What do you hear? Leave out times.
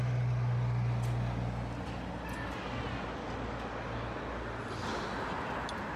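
MBTA transit bus going by.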